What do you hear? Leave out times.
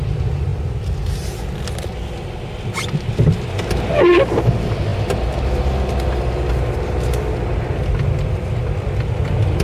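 Inside a car on a wet road: a steady low rumble of engine and tyres.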